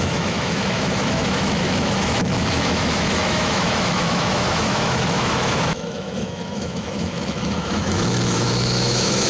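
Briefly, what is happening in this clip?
Multi-engine modified pulling tractor running, loud and steady with a deep engine hum.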